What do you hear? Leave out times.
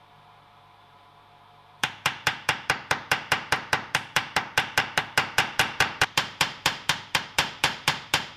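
Hammer striking rapidly and evenly, peening over the pins that hold the steel end cap on an Estwing axe's stacked leather handle.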